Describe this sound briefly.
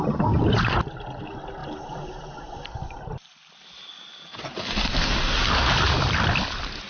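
Scuba diving underwater: divers' exhaled air bubbling from their regulators.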